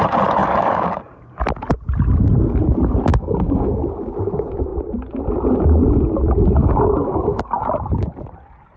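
Lake water splashing as a plastic tub is dipped in, then muffled underwater sloshing and gurgling, heard from below the surface, with a few sharp knocks.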